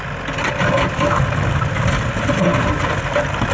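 JCB 3DX backhoe loader's diesel engine running while its backhoe bucket digs into stony ground. From about half a second in, rocks and earth scrape and clatter against the steel bucket with a run of sharp knocks and crunches over the engine.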